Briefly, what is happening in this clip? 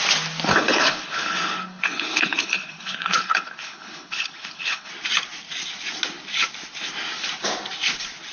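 Irregular small metal clicks, taps and scrapes from a screwdriver and small parts being worked against engine hardware during timing-chain replacement.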